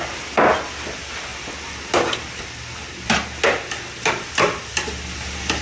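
Salt shaker shaken over the vegetables in about eight short, sharp shakes, the loudest about half a second in and the rest coming in quick pairs later on. Underneath is a faint steady sizzle of scallops searing in the pan.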